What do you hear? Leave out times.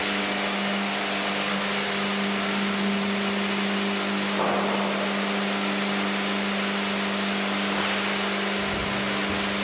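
Sawmill machinery running: the tandem band saw line and its hydraulic carriage make a steady hum with a strong constant low drone.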